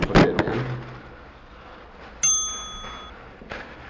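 Loud rustling and handling of the camera near the start. About halfway through comes a single bright bell-like ding that rings for under a second and fades away.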